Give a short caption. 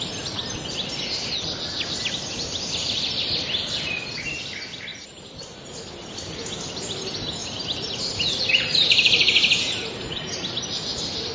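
Looped outdoor nature ambience: a steady hiss with birds chirping.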